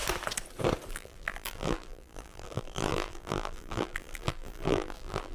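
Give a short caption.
Crunching and chewing of white, snow-like frosty ice close to the microphone: a steady run of crisp crunches from repeated bites and chews.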